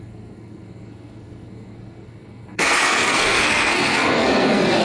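A low steady hum, then about three seconds in the sudden loud blast of an underwater mine being detonated, followed by a sustained rush of loud noise.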